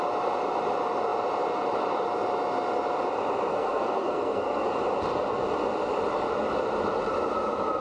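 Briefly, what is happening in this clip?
An R68 subway car running, heard from inside the car.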